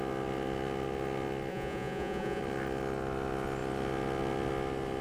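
Sport motorcycle engine running at a steady speed while cruising, a constant even drone with no change in pitch.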